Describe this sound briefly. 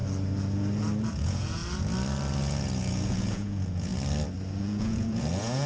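Compact demolition derby car's engine revving up and down hard over and over, heard from inside its stripped cabin, with sharp metal crashes and clatter from hits at intervals.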